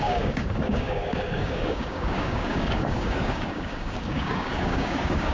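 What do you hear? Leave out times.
Wind buffeting the microphone and sea water washing around a small fishing boat.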